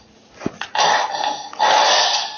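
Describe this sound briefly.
Heavy breathing.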